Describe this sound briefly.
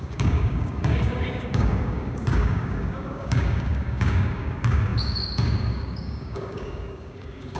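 Basketball bouncing and thumping on a hardwood gym floor during play, with footfalls and short high sneaker squeaks. The sounds echo in a large hall.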